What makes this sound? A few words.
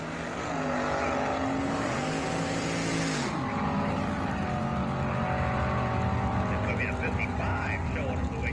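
race car engine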